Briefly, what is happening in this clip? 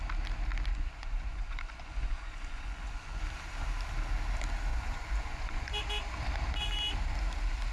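Scooter riding noise in the rain: a steady low rumble of engine and wind on the microphone, with scattered sharp ticks.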